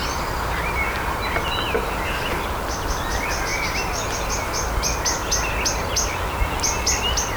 river bed, Drava - almost dark, birds above the river, swans, crows, ducks